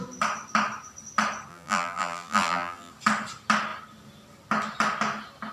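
Chalk writing on a blackboard: a dozen or so short strokes and taps in an uneven rhythm, with a brief pause about four seconds in.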